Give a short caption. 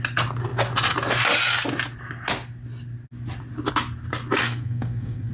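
Small pistol primers rattling in a plastic primer flip tray as the tray is shaken to turn them right side up.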